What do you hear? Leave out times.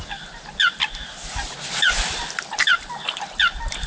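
A bird calling over and over.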